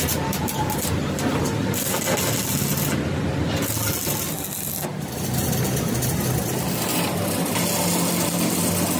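Factory machinery running with a steady low hum, with scattered metallic clinks and knocks throughout.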